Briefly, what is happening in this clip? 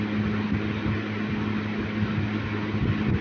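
Electric fan running with a steady low hum, its air buffeting the microphone in irregular low rumbles and thumps.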